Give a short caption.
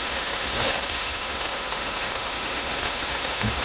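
Chicken breast fillets sizzling in a little oil in a frying pan, a steady frying hiss.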